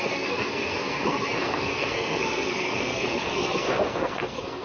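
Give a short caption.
Kobelco SK200-10 hydraulic excavator working: its diesel engine runs steadily under load while the hydraulics dig and swing.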